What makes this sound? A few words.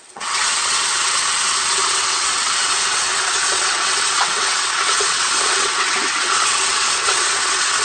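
water faucet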